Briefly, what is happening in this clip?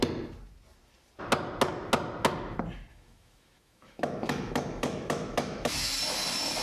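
A hammer tapping in quick runs of blows, driving staples to fix electrical cable along the rafters.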